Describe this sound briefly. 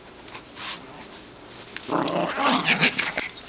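Small dog growling during a game of tug with a rope toy: a run of long, rough growls with short breaks between them.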